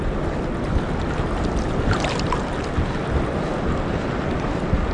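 Wind buffeting the microphone over small waves lapping around a wading angler, a steady rushing noise with a few faint ticks.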